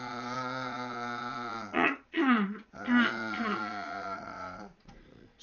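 French horn playing a long held note, then a short falling slide about one and a half seconds in and a few more steady notes.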